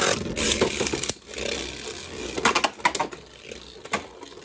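A Hasbro and a Takara Tomy Savior Valkyrie Beyblade, launched with a ripcord, spinning and grinding around a clear plastic stadium. The whirring scrape is loudest for the first two seconds, then eases, broken by a few sharp clacks as the tops hit each other.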